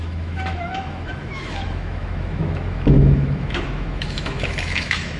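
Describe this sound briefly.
Handling noise and footsteps from a person walking with a handheld camera: scattered clicks and knocks over a low steady hum.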